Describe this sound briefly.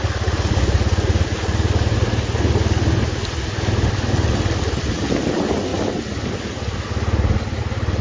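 Small motorbike engine running steadily while riding through shallow floodwater, with a steady rushing noise of water and wind over it.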